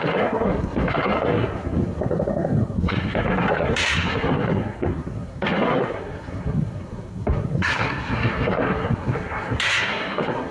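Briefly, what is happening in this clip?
Gunfire and shell explosions in combat on a hillside: about ten heavy reports spread over the span, each trailing off in a long rolling echo, with sharper cracks between them.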